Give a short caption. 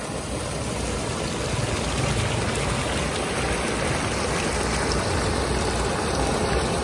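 A vehicle engine running under a loud rushing noise.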